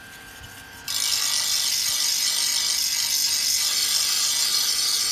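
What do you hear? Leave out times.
Hand-forged gyuto knife slicing through cloth: a continuous high-pitched rasp of fabric fibres being cut.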